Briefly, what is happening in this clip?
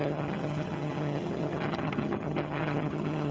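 ATV engine running under way, its pitch rising and falling with the throttle, with rattling from the machine over rough ground.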